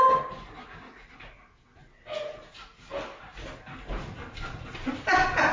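Golden retriever making short whining sounds that grow louder in the last second, as it waits eagerly for a treat.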